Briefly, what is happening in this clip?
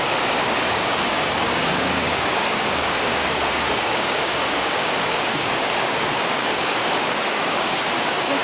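Water pouring over a river weir: a steady, even rush of falling water.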